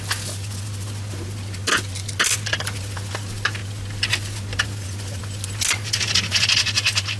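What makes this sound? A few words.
metal parts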